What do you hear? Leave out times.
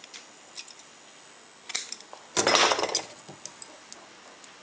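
Thin sheet-metal strips and wire pins of a hand-made batik stamp clinking and tapping as they are handled and fitted into place: a dozen or so sharp, irregular clicks.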